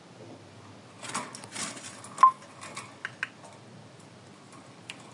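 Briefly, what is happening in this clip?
Small pet parrot moving about its wire cage: scattered light clicks, taps and rustles of beak and feet on perch and bars.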